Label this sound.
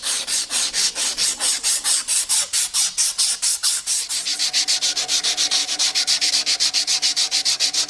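sandpaper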